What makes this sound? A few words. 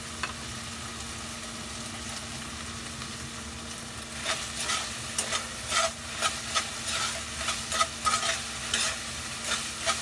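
stirring spoon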